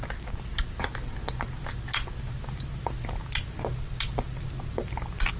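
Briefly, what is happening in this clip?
Eating yogurt with a spoon from its cup: faint wet mouth sounds and scattered sharp clicks of the spoon against the cup and lips.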